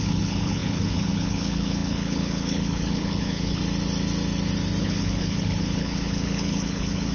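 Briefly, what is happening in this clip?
Karcher 3,000 PSI, 2.5 GPM pressure washer running steadily at full flow, with the TH-40 tile spinner's jets spraying water into a covered 5-gallon bucket.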